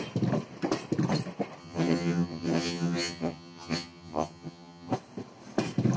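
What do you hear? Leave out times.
12-car EMU electric suburban train rolling past over rail joints and track points, its wheels clattering and clicking in recurring bursts.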